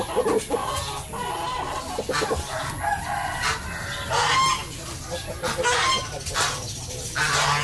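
Chickens calling: a run of about five short squawking clucks, spaced a second or two apart.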